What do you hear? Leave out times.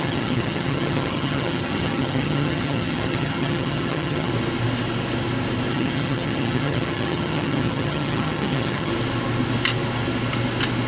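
A steady mechanical hum, with a few light clicks of a spoon against a non-stick saucepan while the simmering oden is stirred.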